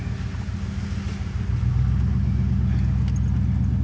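Pickup truck engine running under way, heard from inside the cab as the truck drives through a flooded dirt road. The engine gets louder less than halfway through and holds there.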